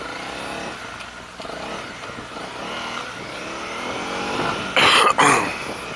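Honda CRF250 Rally's single-cylinder engine running faintly at low revs as the motorcycle rolls slowly, its pitch creeping up a little. About four and a half seconds in, a loud, sudden rush of noise, broken once and lasting under a second.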